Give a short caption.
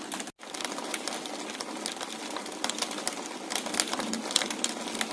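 Light rain, with raindrops tapping irregularly on a window pane over a steady hiss.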